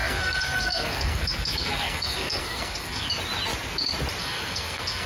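A drawn-out animal call that ends about a second in, with small birds chirping repeatedly over a low rumble.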